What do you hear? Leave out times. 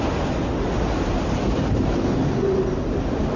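Freight train of autorack cars rolling past right alongside: a steady rushing rumble of steel wheels on rail and the cars' sheet-metal sides.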